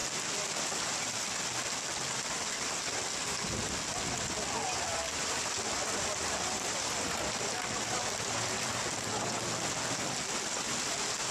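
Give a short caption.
Heavy rain mixed with small hail falling on pavement and parked cars: a steady, dense hiss with a fine patter of tiny impacts.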